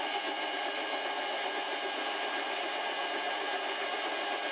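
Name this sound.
lathe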